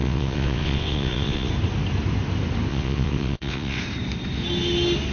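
Diesel truck engine idling with a steady low rumble, broken off for an instant about three and a half seconds in.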